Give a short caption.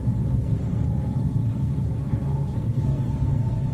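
Steady low rumble of a building's ventilation system, with a faint steady whine above it.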